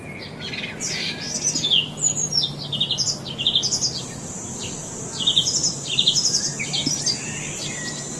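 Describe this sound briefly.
Outdoor birdsong: songbirds chirping and trilling in many short, quick phrases.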